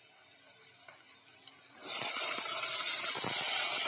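Diced raw potatoes hitting hot oil in a metal pot and sizzling, starting suddenly about two seconds in and then holding steady, with a few knocks as they are tipped in and stirred.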